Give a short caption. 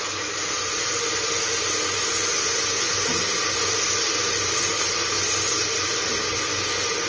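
Onions and meat frying in oil in an open pressure cooker, with a steady sizzle.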